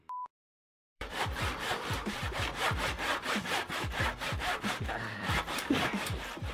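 Hand saw sawing in fast back-and-forth strokes, about three a second. Just before it, about half a second in, comes a short high beep and a moment of dead silence.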